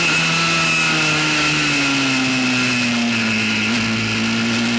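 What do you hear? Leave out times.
Pit bike's small single-cylinder engine, heard on board, running hard at speed; its pitch falls and rises again several times with the throttle through the corners.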